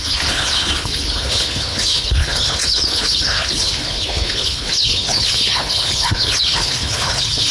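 Small birds chirping over and over in short falling chirps, with a steady low background hum and a couple of dull low thumps.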